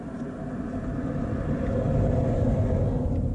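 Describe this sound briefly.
A motor vehicle passing by.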